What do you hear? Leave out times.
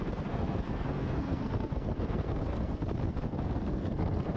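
Steady wind rushing over the microphone of a Nitro bass boat under way, with its Mercury outboard running and the hull moving through the water beneath it.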